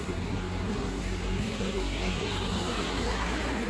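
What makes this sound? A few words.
bus engine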